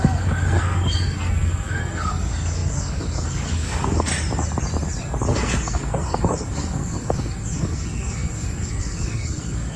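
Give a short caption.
Evening outdoor ambience: birds chirping and calling, scattered through the whole stretch, over a low steady background rumble.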